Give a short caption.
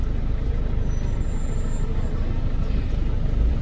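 Steady low rumble of street traffic: car and truck engines running, with no single event standing out.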